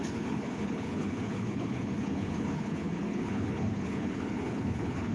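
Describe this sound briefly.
Cabin noise of an Ursus CS12E battery-electric city bus on the move: a steady low rumble of tyres and running gear, with a faint, steady high tone on top.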